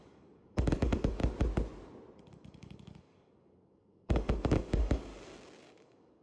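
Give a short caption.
A 288-shot consumer fireworks cake firing in volleys.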